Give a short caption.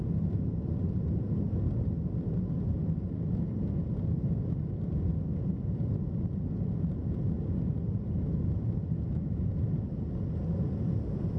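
Boeing 747 cabin noise while taxiing: a steady low rumble of the engines and the rolling aircraft.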